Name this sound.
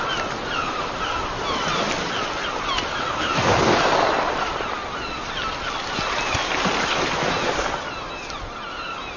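waves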